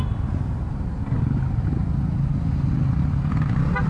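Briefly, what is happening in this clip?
Motor scooter running at riding speed, a steady low rumble of engine and road noise.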